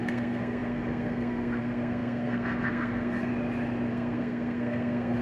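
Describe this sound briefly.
Microwave oven running with a steady hum.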